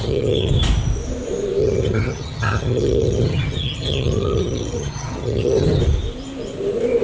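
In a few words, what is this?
pigeon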